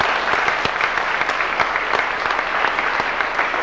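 Audience applauding, many hands clapping at a steady level to welcome a performer onto the stage.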